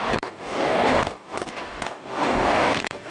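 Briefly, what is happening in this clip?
Fireworks display: aerial shells bursting in a rapid, irregular series of bangs, with crackling from the bursting stars in between.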